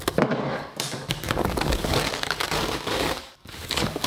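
Reflective foil insulation under the floor being pulled back and crumpled by hand, making an irregular run of crackles.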